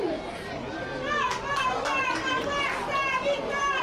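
Children shouting and calling out in high voices: a run of short, quick calls from about half a second in, over a murmur of other voices.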